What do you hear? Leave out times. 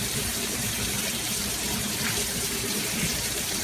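Shrimp, asparagus and garlic frying in oil in a pan: a steady, faint sizzle.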